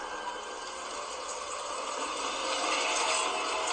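Anime trailer soundtrack: a steady hiss-like ambience that slowly swells, with a faint held tone underneath.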